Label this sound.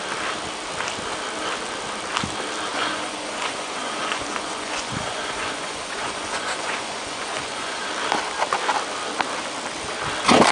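camera handling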